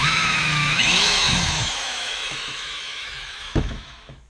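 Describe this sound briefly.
A quick run of about seven sharp knocks.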